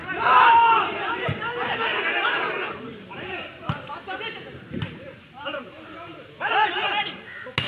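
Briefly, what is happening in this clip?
Spectators shouting and talking during a volleyball rally, with the ball struck by hand several times.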